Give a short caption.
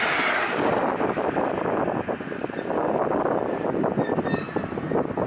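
DB class 218 diesel-hydraulic locomotive running at slow speed, pulling a train of track construction machinery and wagons, with the wheels and wagons rattling over the track.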